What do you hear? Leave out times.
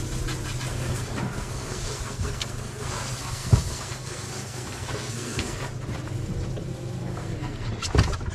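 Boat motor idling with a steady low hum under wind and water hiss.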